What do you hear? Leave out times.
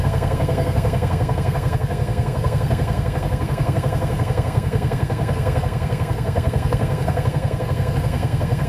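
Loud, steady running of an ATV (quad) engine, a dense low rumble that holds the same pace throughout.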